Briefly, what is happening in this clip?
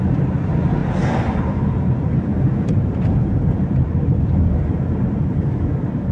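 Car interior noise while driving slowly through town: a steady low engine and tyre rumble.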